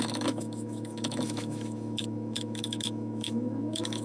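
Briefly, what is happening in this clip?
Stick stirring white acrylic paint in a plastic yogurt container.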